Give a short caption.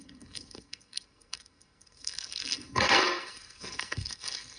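Light handling noises of a wristwatch and small tools on a watchmaker's bench: scattered soft clicks and rustles.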